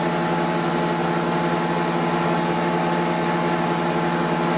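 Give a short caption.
Prochem Performer 405 truck-mount carpet cleaner running steadily: its Nissan A15 four-cylinder engine drives the Sutorbilt vacuum blower and Cat high-pressure pump with an even machine hum.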